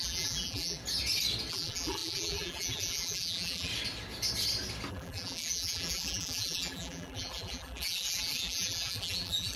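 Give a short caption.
A flock of lovebirds in an aviary chirping and chattering all at once: a continuous high-pitched chorus of overlapping calls.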